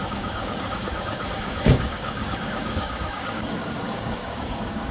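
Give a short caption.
The Chevy Venture's 3.4-litre V6 idling steadily after the thermostat replacement, warming up so the thermostat opens and air can be bled from the cooling system.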